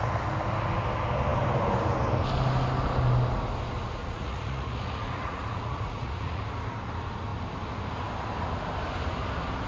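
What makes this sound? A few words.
truck engine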